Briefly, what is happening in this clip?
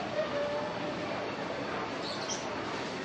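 Steady, even background noise of a busy indoor shopping mall: general crowd hubbub and air-handling hum with no single sound standing out.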